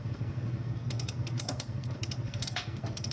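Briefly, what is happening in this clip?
A vehicle engine idling steadily, with metallic clinks and rattles of tow-dolly hardware being handled.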